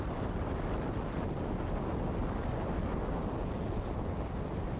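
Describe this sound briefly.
Steady rumble of a speedboat underway, its engine and hull noise mixed with wind buffeting the microphone.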